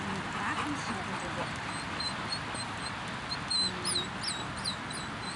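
A small bird chirping: a run of short, high, quick calls that starts about halfway through and is loudest near the end.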